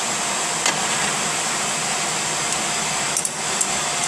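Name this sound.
metal parts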